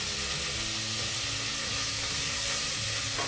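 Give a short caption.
Chopped onion going into hot oil in a pot where mustard seeds have just popped, and frying with a sudden, steady sizzle.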